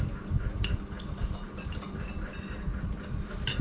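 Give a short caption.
Metal spoons clinking and scraping against ceramic rice bowls and plates, a string of sharp clinks with short ringing.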